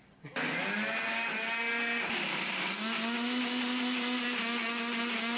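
Personal blender's motor starts about half a second in and runs with a steady whine as its jar is pressed down, blending a thick mix of cake and freezer-thickened milk. Its pitch sags briefly about two seconds in, then steadies again.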